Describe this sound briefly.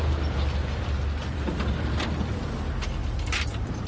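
Lada saloon car driving by.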